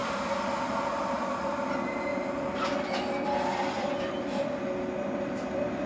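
JR West 115-series electric train pulling away from the platform, giving a steady electric hum and whine, with a few short clanks about three seconds in as it gets under way.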